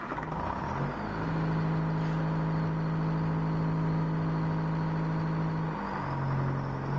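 The circular sawmill's engine comes up to speed and runs steadily. About six seconds in, its pitch drops for just over a second and then recovers, as the saw blade is engaged and spins up.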